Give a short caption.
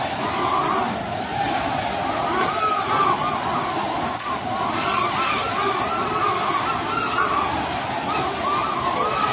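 Several small caged quadcopter drones flying at once, their propellers making a steady massed whine whose many pitches waver up and down as the drones speed up, slow and turn.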